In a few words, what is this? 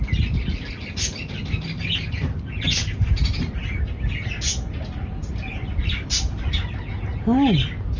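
bird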